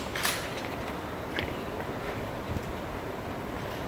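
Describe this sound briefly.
Hushed outdoor ambience of a large, silent crowd, broken by a few short sharp clicks.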